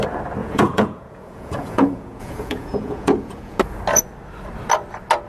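A vehicle's low engine rumble, cut off just after the start, then a string of about eight sharp clicks and knocks as an electrical plug is worked into a socket on a truck's steel front bumper.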